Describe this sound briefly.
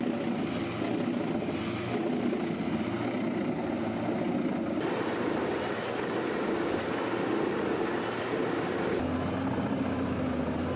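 Mus-Max mobile wood chipper running loud and steady, its engine drone mixed with the noise of whole trees being chipped.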